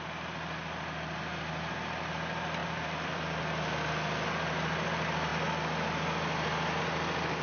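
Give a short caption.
Diesel engine of a Valtra tractor working steadily under load as it pulls a mounted reversible plough. It is a constant drone that grows gradually louder as the tractor comes closer.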